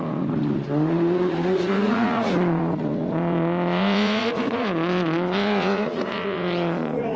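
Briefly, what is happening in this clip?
A car engine revving hard and backing off again and again as a car is driven through a cone-marked autocross course.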